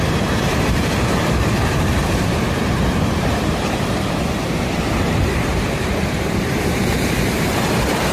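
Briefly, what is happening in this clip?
Sea surf breaking and washing over a rocky shore.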